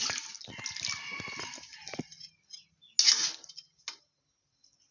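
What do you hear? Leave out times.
Metal spatula stirring chicken pieces in watery sauce in a metal wok: scraping and clinking against the pan with liquid sloshing.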